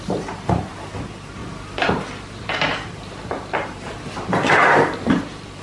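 Hands handling a crumpled brown paper parcel and small objects on a wooden table: a string of light knocks and paper rustles, the longest and loudest crinkle about four and a half seconds in.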